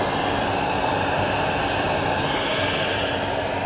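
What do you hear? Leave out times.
Vacuum cleaner running steadily: a constant motor hum under a rushing airflow whose pitch wavers up and down now and then.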